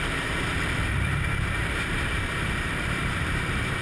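Steady wind rush and motor noise from a Honda scooter riding at speed, with wind buffeting the microphone.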